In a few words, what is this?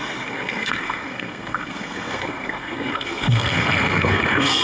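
scuba bubbles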